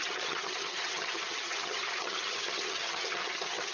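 Chicken wings deep-frying in oil heated to about 350°F in a cast-iron pot, a steady, dense crackling sizzle of bubbling oil.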